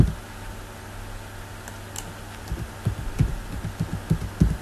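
Computer keyboard being typed on: scattered dull keystrokes, a couple at the start and a run in the second half, over a faint steady hum.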